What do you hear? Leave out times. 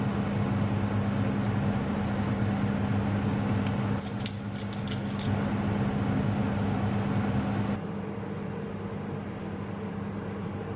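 Food sizzling in a non-stick frying pan on an induction hob, over a constant low appliance hum.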